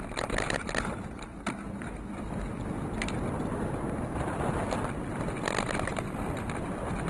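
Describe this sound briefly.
Rattling and knocking of a body-mounted sports camera jolted over a rough, potholed road while riding, over steady wind and rolling noise.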